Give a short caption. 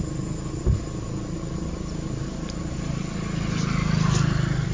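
Outdoor ambience with a steady high insect drone.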